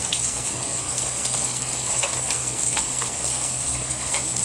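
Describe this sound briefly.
Heavy rain pouring steadily, with dense pattering of drops on leaves and on a black plastic cover. A steady high hiss and a faint low hum run under it throughout.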